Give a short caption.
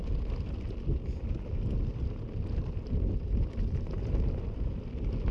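Wind buffeting the microphone over the rumble of a mountain bike rolling fast down a dirt singletrack.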